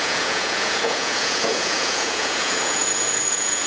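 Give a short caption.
KiHa 40-series diesel railcars running slowly at the platform: a steady diesel engine and rail rumble, with a few brief high-pitched brake or wheel squeals.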